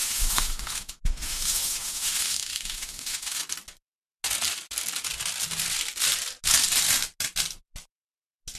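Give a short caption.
A rolled diamond painting canvas being handled and rolled backwards to flatten it, crinkling and rustling in irregular stretches with short breaks.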